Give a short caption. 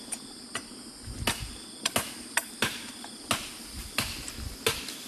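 Bamboo being chopped with a blade.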